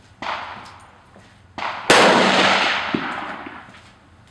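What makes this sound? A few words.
pistol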